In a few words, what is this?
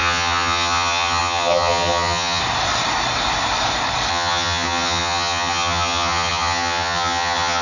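heat gun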